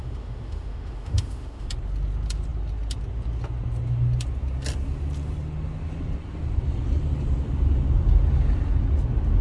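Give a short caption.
A car driving, heard from inside the cabin.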